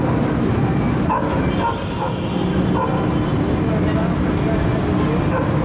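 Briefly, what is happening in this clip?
City street traffic: motor vehicles and motorbikes running and passing steadily, mixed with people's voices in the background.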